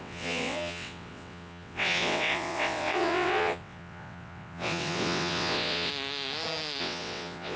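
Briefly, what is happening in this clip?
A teenage boy laughing in high-pitched, wavering voiced bursts: a short one.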